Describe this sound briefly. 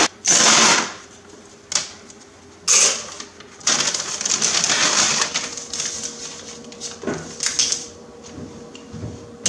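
Brown paper lunch bag being opened, handled and folded by hand: loud crinkling and rustling of stiff paper in irregular bursts, some drawn out and some quick.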